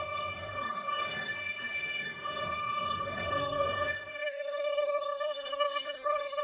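River passenger launch horn sounding one long, steady, high blast.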